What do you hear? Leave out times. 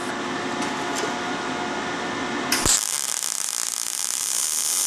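MIG welder arc crackling on thin sheet steel, the steady frying sizzle of a correctly set-up machine.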